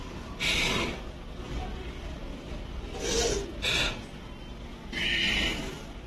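A man's heavy breathing while he catches his breath after a set of push-ups: four audible breaths, the last one the longest.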